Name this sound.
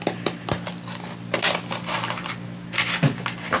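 handling noise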